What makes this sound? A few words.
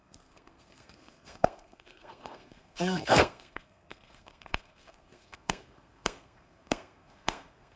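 bouncing ball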